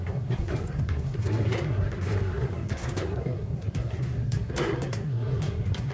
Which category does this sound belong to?
Soundscapes > Indoors